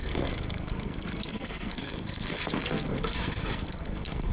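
A hooked fish splashing at the surface as it is reeled to a kayak and swung out of the water, with scattered short clicks over a steady low rumble.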